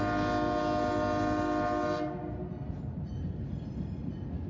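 A train's multi-tone air horn sounds one loud, steady chord that cuts off a little after two seconds in. The train rumbles on at low speed, with faint high squeals coming and going.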